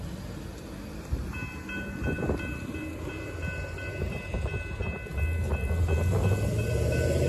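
Railroad crossing warning bell starts ringing about one and a half seconds in as the crossing signals activate. A low rumble from an approaching Metro-North train builds in the second half, and the train's horn sounds near the end.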